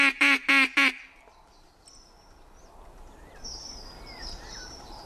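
Duck call blown in a quick run of about five loud quacks, ending about half a second in; a few faint bird chirps follow.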